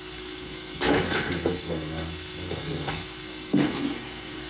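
Metal clanks from a stainless steel pot and steamer insert being handled: a sharp knock about a second in and a louder one near the end, over a steady hiss.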